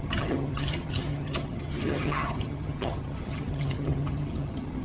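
A utensil knocking and scraping in a frying pan as shrimp are stirred while they sauté, in irregular clicks over a steady low hum.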